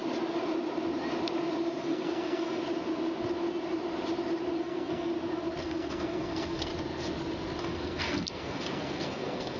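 R62 subway car running on the rails, heard from inside the car: a continuous rumble of wheels on track with a steady hum. The hum fades about seven and a half seconds in, followed by a few sharp clicks.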